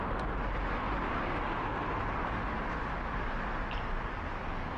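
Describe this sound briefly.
Steady vehicle and traffic noise with a low rumble.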